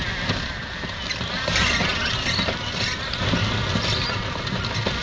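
Child-sized ride-on model tank driving over packed snow: its tracks click and clatter, with a faint wavering motor whine and a low rumble underneath.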